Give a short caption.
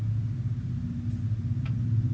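A steady low hum that runs on unchanged.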